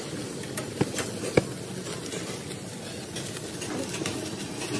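Grease flare-up on a propane grill: fat dripping from a tomahawk steak burns in a steady rush of flame with a light crackle. Two sharp clicks come about a second in and half a second later.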